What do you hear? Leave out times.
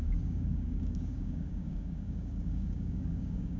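Ram Power Wagon's V8 engine running at low revs while the truck climbs a steep rocky hill.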